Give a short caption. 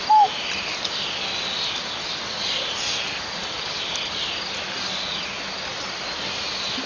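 Countryside field ambience: a steady run of high, repeated chirps throughout.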